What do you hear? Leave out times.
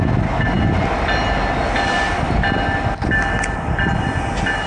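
Canadian National freight train's diesel locomotives rumbling as the train approaches slowly.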